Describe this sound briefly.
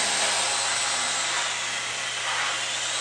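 Heli-Max Novus CX micro helicopter's small electric motors and counter-rotating main rotors whirring steadily in a hover, with a high whine.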